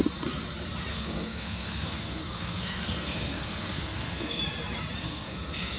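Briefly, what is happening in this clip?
Steady high-pitched drone of insects.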